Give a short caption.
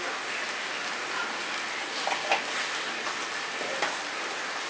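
Onion-tomato masala sizzling in an iron kadai while a spatula scrapes and stirs the freshly added spice powders through it.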